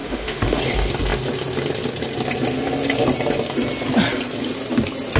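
Water running steadily from a kitchen faucet through a fill hose into the tub of a portable top-load washing machine, filling it for a wash load.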